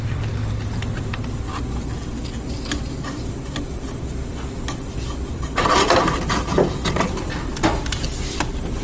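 Light metallic clicks and taps of hydraulic hose fittings and braided stainless lines being handled during a hose installation, with a brief flurry of louder clinks and rattles about five and a half seconds in.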